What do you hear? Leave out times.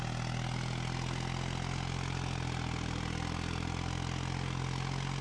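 Farmtrac tractor's diesel engine running steadily.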